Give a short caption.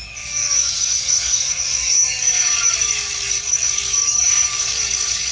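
Small high-speed rotary tool running with a high whine and a grinding hiss, its pitch dipping and recovering as it works against a piece of coral.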